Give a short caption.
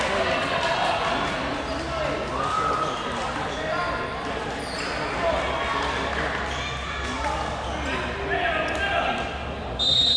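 Volleyball rally in an echoing gym.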